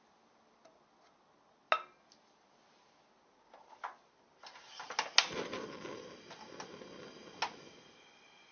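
Portable cassette gas stove being lit under a frying pan: a sharp knock about one and a half seconds in, then the knob and piezo igniter click about four and a half seconds in and the gas catches with a rush of noise that settles into a soft burner hiss.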